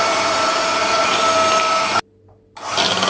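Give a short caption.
Electric hand mixer running at a steady whine, its beaters whisking raw eggs in a glass bowl.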